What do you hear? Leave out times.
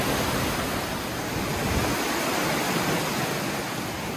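Waterfall: a steady rush of falling water that swells and eases slightly in level.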